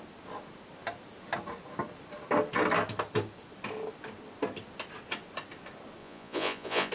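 Irregular clicks and light knocks as hands handle the refitted change-gear cover on the headstock of an Optimum D180x300 Vario mini lathe, the loudest two knocks coming about two and a half to three seconds in and another quick cluster near seven seconds.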